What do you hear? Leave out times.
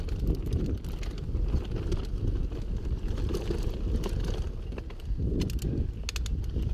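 Mountain bike riding fast down a rocky dirt trail, heard from a camera on the rider: a steady rumble of wind on the microphone and tyres over dirt and stones, with frequent rattles and knocks from the bike over the bumps.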